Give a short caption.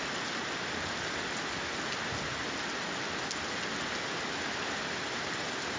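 Heavy rain pouring steadily onto trees, foliage and a roof, a continuous dense hiss.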